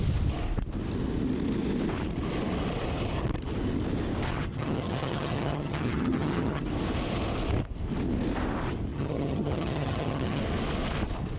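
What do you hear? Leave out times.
Wind rushing over the camera microphone while snowboarding downhill, mixed with the board's edges scraping and hissing over hard-packed snow, rising and falling from turn to turn.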